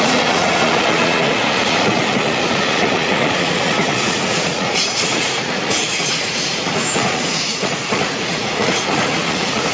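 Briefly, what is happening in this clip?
Container wagons of an electric-hauled freight train rolling past, their wheels clattering over rail joints with a faint high wheel squeal now and then.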